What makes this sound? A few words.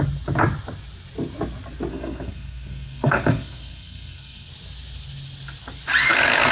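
power drill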